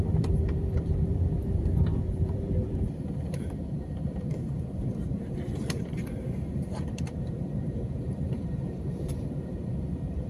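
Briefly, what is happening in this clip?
Airliner cabin noise while taxiing: a steady low rumble.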